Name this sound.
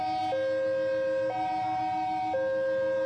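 level crossing alarm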